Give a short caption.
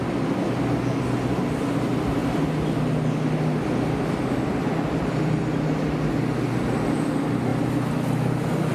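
SU42 diesel locomotive's engine running with a steady low drone.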